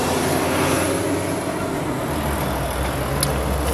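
Steady motor-vehicle rumble with a hiss over it, and a single short click about three and a half seconds in.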